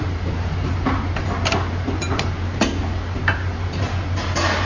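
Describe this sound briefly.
Steel tractor-seat frame parts clinking, clicking and scraping as they are handled and fitted.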